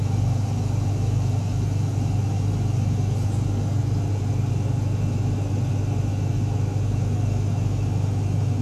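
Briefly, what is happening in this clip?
A small water-circulation pump runs with a steady low hum.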